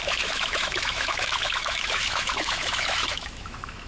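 Glass bottle being washed by hand in river water: splashing and sloshing that stops shortly before the end.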